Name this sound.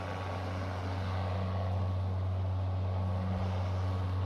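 lawn mower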